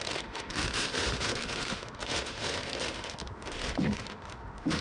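Clear plastic bag crinkling as the wrapped backrest pad is handled, followed by two sharp knocks about a second apart near the end as the backrest is set against the motorcycle's rear mounting plate.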